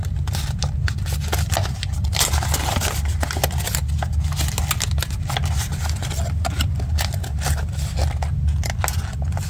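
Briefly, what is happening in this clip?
Origami paper being creased and shaped by hand, rustling and crackling in irregular crisp clicks and crinkles over a steady low hum.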